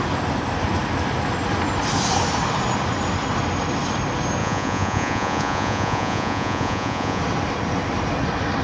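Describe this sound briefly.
Steady engine and road noise inside a Peterbilt semi-truck cab on the move.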